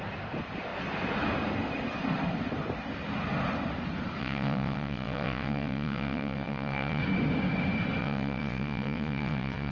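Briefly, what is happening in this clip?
Boeing C-17 Globemaster III climbing out after takeoff, its four Pratt & Whitney F117 turbofan engines making loud, continuous jet noise.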